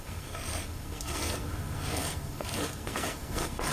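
Painting knife scraping oil paint across a stretched canvas in a series of short strokes.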